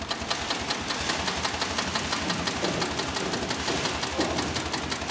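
Sailmaster 366-76-12 heavy-duty industrial zigzag sewing machine stitching sailcloth at speed: a fast, even clatter of needle strokes.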